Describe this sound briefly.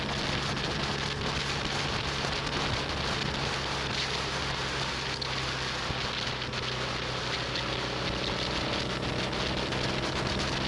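Motorcycle engine running at road speed under heavy wind rush on the microphone, its note rising a few times as the bike pulls through the revs.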